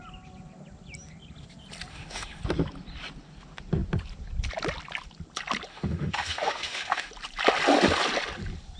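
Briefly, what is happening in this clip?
Water splashing and sloshing in irregular bursts.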